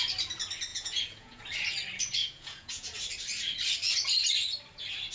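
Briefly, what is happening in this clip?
Caged ring-necked parakeets squawking and chirping: many short, harsh calls.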